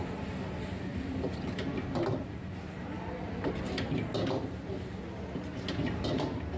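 Metal ladle scraping and clanking against a steel wok as fried cauliflower is stirred and tossed. It gives irregular sharp strikes, often in quick pairs, over a steady low rumble.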